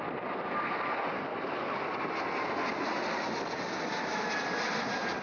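Twin jet engines of a Boeing 777 at takeoff power as it climbs out: a steady jet roar with faint tones that slowly slide down in pitch.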